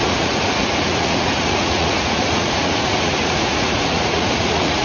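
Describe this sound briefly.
Two-tiered waterfall plunging into a deep pool.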